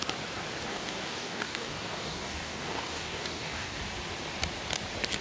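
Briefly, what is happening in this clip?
Steady rushing of a rocky stream flowing beside the path, with scattered short clicks and crackles, most of them in the first two-thirds.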